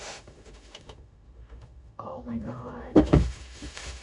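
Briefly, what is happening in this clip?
Plastic bubble wrap crinkling and a small cardboard box rustling as a wrapped ceramic mug is handled and lifted out.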